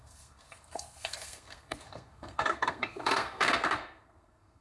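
Metal clinking and rattling as a new CV axle for a Polaris Sportsman 800 ATV is handled and pushed into the front hub: a few light clinks in the first two seconds, then a busier run of ringing metal clinks from about two and a half to four seconds in.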